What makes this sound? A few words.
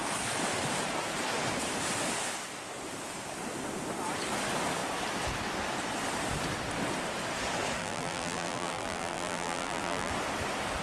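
ocean waves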